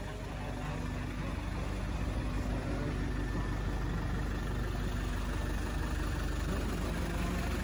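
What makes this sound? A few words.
car engine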